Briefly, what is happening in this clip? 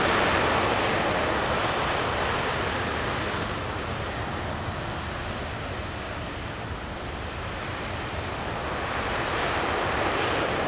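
RS-25 liquid-hydrogen/liquid-oxygen rocket engine running at steady thrust during a long-duration hot-fire test.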